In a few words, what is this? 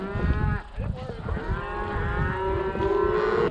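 cattle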